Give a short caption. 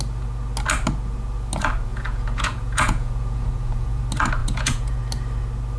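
Clicks of a computer mouse and keyboard, about ten of them at irregular intervals, over a steady low hum.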